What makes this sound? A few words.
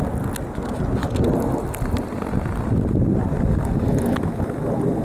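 background noise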